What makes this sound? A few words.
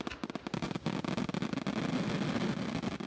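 fireworks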